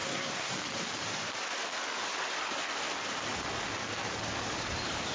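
Swollen, muddy river in flood, its water rushing with a steady noise.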